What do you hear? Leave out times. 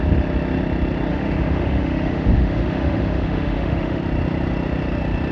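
Rusi RFi175 scooter's engine running under way, with dense low road and wind rumble; the engine note shifts a couple of times.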